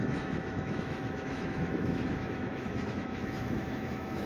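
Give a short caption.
Freight train cars rolling past close by: a steady rumble of steel wheels on rail.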